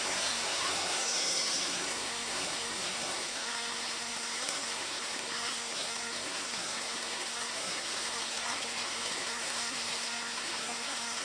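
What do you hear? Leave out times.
Steady rushing of running water, like a stream.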